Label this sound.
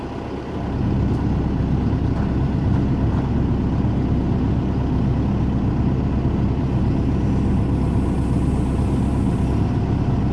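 telehandler engine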